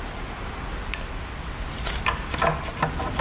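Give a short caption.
New vanes being slid by hand into the rotor slots of a Battioni rotary vane vacuum pump: scattered light clicks and clacks as the vanes knock against each other and the rotor.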